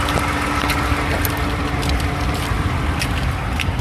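The 2012 Toyota Highlander's 3.5-litre V6 idling: a steady low hum with a faint steady tone, and a few light clicks over it.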